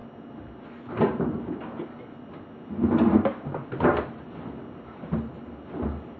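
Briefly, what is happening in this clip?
Damp laundry being handled at an open tumble dryer drum.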